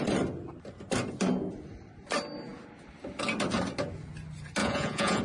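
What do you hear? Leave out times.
Cooking sounds: a run of sharp clicks, knocks and clatter of utensils and cookware being handled.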